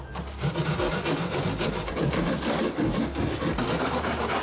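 Large cardboard shipping box being pulled up off an e-bike, the cardboard rubbing and scraping in a rapid run of rough strokes.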